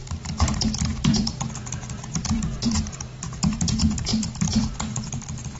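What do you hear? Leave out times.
Typing on a computer keyboard: faint runs of quick keystrokes with short pauses between words and phrases, over a steady low hum.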